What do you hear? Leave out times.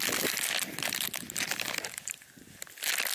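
Handling noise: fabric rubbing and crinkling against the camera's microphone, in loud stretches broken by several short pauses.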